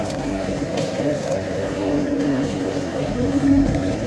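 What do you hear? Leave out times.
Kärcher K5 Compact electric pressure washer running steadily, its pump hum carrying a few steady tones under the hiss of water jets blasting the driveway through a rotary surface-cleaner attachment.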